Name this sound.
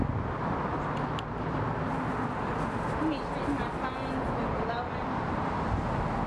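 traffic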